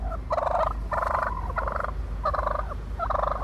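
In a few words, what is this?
turkey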